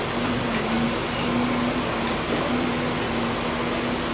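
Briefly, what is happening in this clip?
Caterpillar 335F excavator's diesel engine running steadily under hydraulic work, a constant hum with a steady low tone.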